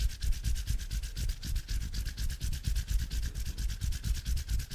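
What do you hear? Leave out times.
Hand sounds made right at a condenser microphone.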